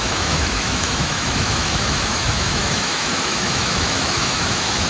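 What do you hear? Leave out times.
Steady rush of a large waterfall heard close up from behind its falling curtain: water crashing into the plunge pool and a hiss of spray, with a low rumble that comes and goes.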